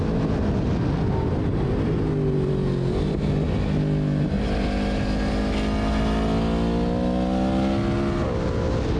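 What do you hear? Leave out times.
Yamaha MT-10's crossplane inline-four engine running hard through a LeoVince decat exhaust. Its pitch climbs steeply under acceleration, drops sharply at gear changes and falls away when the throttle is eased, several times over.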